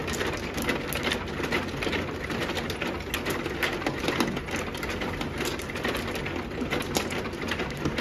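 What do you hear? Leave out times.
Plastic mahjong tiles clacking against each other and the felt as they are drawn and discarded, over a continuous dense rattle from the automatic mahjong table's shuffling mechanism.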